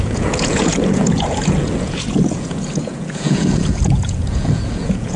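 Water splashing and sloshing beside a small plastic boat as a hooked catfish is worked into a landing net, with irregular soft knocks and wind on the microphone.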